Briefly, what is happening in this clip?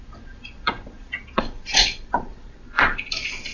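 Raindrops tapping on a glass sunroom roof and windows, heard from inside.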